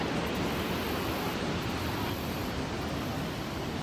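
Steady roar of Niagara's Horseshoe Falls, a deep, even rushing noise that does not change.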